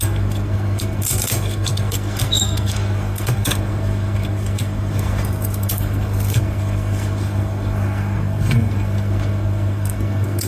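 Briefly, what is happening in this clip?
Shattered iPhone X back glass being picked and chipped away with tweezers: irregular sharp clicks and ticks of glass fragments, over a steady low hum.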